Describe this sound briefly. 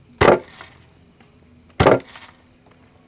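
Wooden foot-operated rice pounder working.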